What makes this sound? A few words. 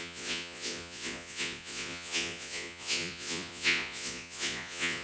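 tapping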